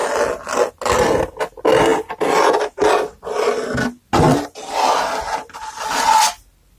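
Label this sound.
scratching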